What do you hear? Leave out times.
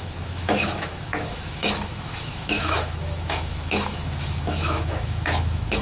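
Metal spoon stirring and scraping a tomato-and-spice masala frying in oil in a metal kadhai.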